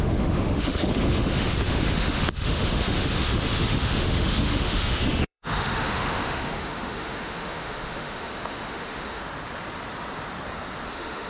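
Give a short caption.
Steady outdoor wet-weather noise of wind and rain with a low steady hum.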